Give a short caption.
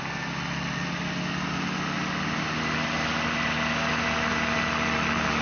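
Reform Mounty tractor's diesel engine running steadily under load while it drives a SIP Opticut disc mower through the grass.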